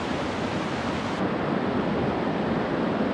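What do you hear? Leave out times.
Rapidan River headwaters, a small mountain trout stream, rushing steadily over rocks and small cascades.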